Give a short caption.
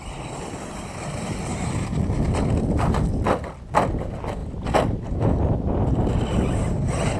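Wind rumbling on the microphone.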